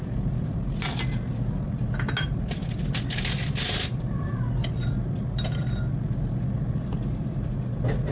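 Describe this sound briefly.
Kitchen utensils and dishes clinking and knocking now and then.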